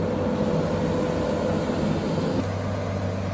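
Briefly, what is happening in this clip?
SANY crawler excavator's diesel engine running steadily under working load as it digs into a hillside, with scattered sharp clanks and knocks from the bucket, rocks and steel tracks.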